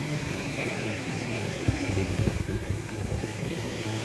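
A motor vehicle's engine running steadily at low revs, with a few low thumps about two seconds in.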